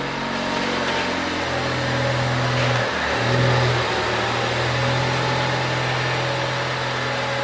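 Ford Focus ST's turbocharged four-cylinder engine running at low revs as the car creeps forward. It is a steady low drone that dips briefly and then rises a little about two and a half seconds in.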